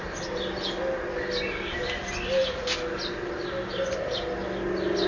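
Small birds chirping with many short, repeated high chirps, over a steady low cooing from a pigeon or dove. A single sharp click about two and a half seconds in.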